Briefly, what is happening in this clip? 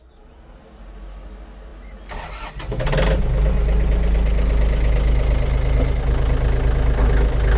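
Scattered knocks and clatter from a tractor cab being climbed into.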